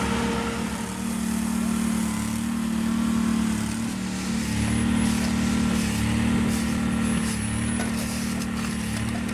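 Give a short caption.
Small engine of a kerb-extruding machine running steadily at constant speed.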